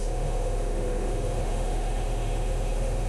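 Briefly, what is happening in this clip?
Kubota SVL95 compact track loader's diesel engine running steadily under load, driving a Promac HSM60 drum mulcher through brush, heard from inside the cab, with a steady whine over the engine drone. A few brief clicks of debris striking the machine.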